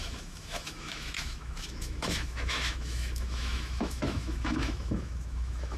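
Paperback manga volumes being handled and set on an IKEA Billy bookshelf: a few soft, scattered taps and knocks, most of them in the second half, over a faint low hum.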